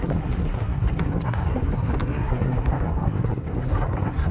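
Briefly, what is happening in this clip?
Heavy wind buffeting the microphone of a camera riding on a moving mountain bike, with scattered clicks and knocks through it.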